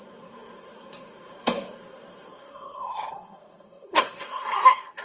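Small wood lathe running with a steady hum; a sharp click comes near the two-second mark, and the hum then fades with a falling whine. Near the end come two loud metallic clunks as the tool rest is shifted and locked on the lathe bed.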